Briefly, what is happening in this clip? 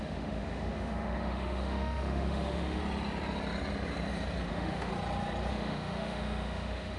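Go-kart engines running on the circuit: a steady, loud drone, with faint rises and falls in pitch as the karts accelerate and pass.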